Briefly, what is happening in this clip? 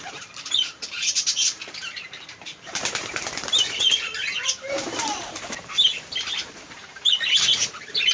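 A flock of budgerigars chirping and chattering in many short bursts, with wings flapping as birds flutter about the cage.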